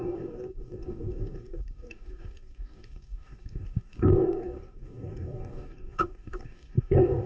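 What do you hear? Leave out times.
Muffled water noise picked up by an underwater camera on a snorkeling spearfisher.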